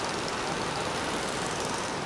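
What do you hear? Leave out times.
Steady noise of ocean surf breaking on a beach, with wind on the microphone.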